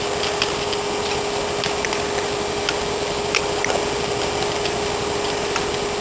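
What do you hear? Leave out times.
Hooves of a cantering horse on round-pen dirt: irregular light clicks and knocks.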